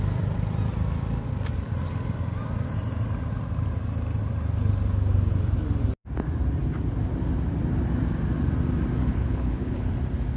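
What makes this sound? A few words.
background noise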